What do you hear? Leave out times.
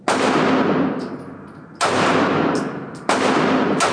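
Springfield Armory Hellcat 9mm micro pistol firing about a dozen shots, unevenly spaced, each with a long echo off the walls of an indoor range.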